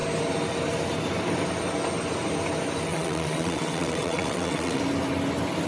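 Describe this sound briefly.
Heavy diesel machinery of a floating coal-loading crane and its Hitachi EX1200 excavators running at work.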